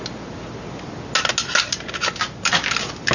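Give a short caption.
Short steel transfer punches clicking and rattling in their metal stand as the set is handled and turned over: light metallic clicks in a few spells, a quiet gap after the first.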